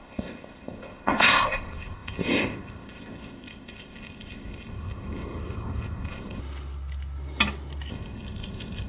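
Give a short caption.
Steel inner tie rod puller being handled and fitted onto a steering rack's tie rod: metal clinks and clanks.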